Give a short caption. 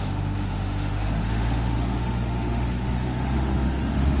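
Mahindra 575 DI XP tractor's four-cylinder diesel engine running under heavy load, pulling a loaded trolley hard enough that the front wheels lift off the ground.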